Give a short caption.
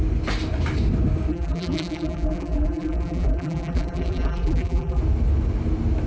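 Interior of a Budapest H5 HÉV suburban train car running along the line: a steady low rumble of wheels and running gear with a constant hum and occasional clicks.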